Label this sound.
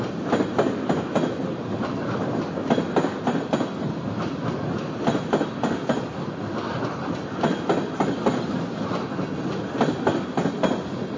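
freight train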